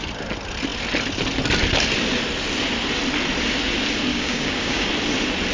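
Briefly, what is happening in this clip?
Mountain bike rolling over a dirt and rock trail, heard from a camera on the bike.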